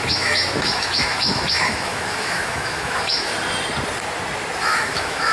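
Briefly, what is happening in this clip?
Birds around the yard.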